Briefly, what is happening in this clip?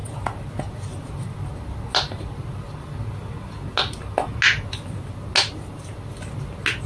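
Silicone bubbles of a pop-it fidget phone case pressed in one at a time by fingers, each giving a sharp pop. About a dozen pops come at irregular intervals.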